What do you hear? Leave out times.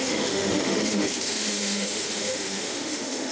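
Vacuum cleaner running steadily with a motor hum, sucking up dirt.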